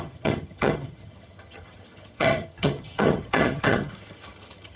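A wooden dowel plug being knocked into a drilled hole in a block of wood. Three sharp knocks come in quick succession, then after a pause of about a second and a half, five more.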